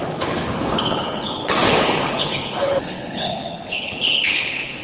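Badminton rally: rackets strike the shuttlecock several times with sharp smacks, the loudest about four seconds in. Shoes give short squeaks on the court floor between the hits.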